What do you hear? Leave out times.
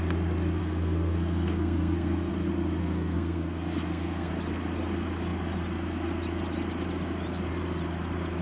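Steady low engine drone made of a few held tones.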